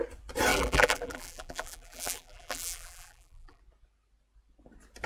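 Lever-arm guillotine paper trimmer cutting a sheet of glitter cardstock: a slicing scrape ending in a sharp knock about half a second in. Then shorter rustles and scrapes as the card is slid along the trimmer bed and pulled away.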